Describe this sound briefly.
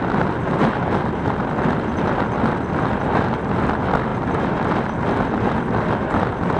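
Welger AP 53 conventional baler running off a Fordson Dexta tractor's PTO, its pickup and plunger working through old hay and straw being forked in: a loud, steady mechanical noise.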